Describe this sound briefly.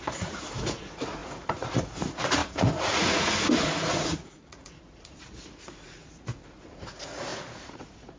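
Hands handling a corrugated cardboard laptop box and its foam packing.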